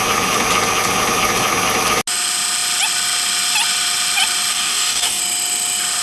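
Drill press running, its 9/16-inch bit drilling a balancing hole into a lathe chuck; a steady machine whir. It changes abruptly about two seconds in, after which a short chirp repeats roughly every three-quarters of a second.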